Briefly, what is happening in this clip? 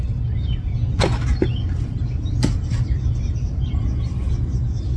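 Small hand trowel knocking and scraping as it packs wet concrete into a form under an AC condenser pad.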